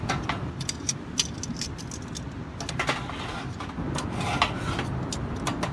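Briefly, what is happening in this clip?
Wood pellets burning in a small metal burner, with many sharp crackles and pops over a steady low rush of flame.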